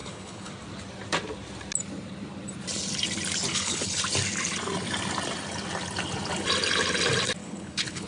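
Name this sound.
stepladder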